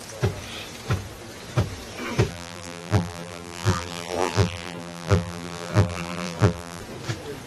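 Regular low thuds, evenly spaced at about three every two seconds, each with a sharp click on top, with a brief hissing, rustling sound about halfway through.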